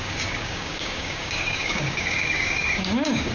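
A person chewing food with small mouth clicks and smacks, and a short hummed 'mm' that rises and falls in pitch about two and a half seconds in.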